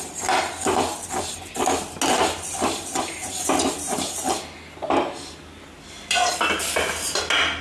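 Metal spoon scraping and stirring dry raw rice grains as they roast in a metal kadai, about two strokes a second. Near the end come sharper clinks and one loud ringing knock of metal on metal as the roasted rice is scraped out of the pan into a steel vessel.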